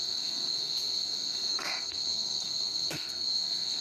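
Steady, high-pitched insect chorus, with two sharp clicks, one a little under two seconds in and one about three seconds in.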